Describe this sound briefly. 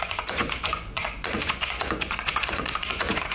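Fmouse K902 tenkeyless mechanical keyboard with clicky blue switches being typed on fast and continuously: a dense stream of sharp key clicks, broken by a few short pauses.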